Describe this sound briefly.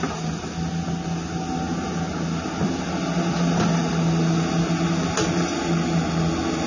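Hydraulic pump of a scale RC Caterpillar 336 hydraulic excavator whining steadily, its tone shifting as the boom, arm and bucket move.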